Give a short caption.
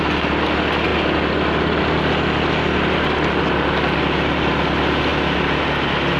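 Small motorcycle engine running steadily while riding, under a steady rush of road and wind noise.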